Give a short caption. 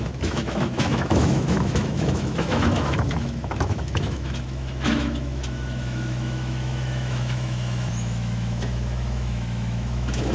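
Kubota BX23S compact tractor's three-cylinder diesel engine running steadily while its front loader tips loads of large rocks into a dump trailer.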